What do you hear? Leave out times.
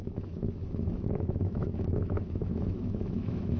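Wind buffeting the microphone and mountain bike tyres rumbling over a gravel road, with frequent sharp clicks and knocks from the bumps.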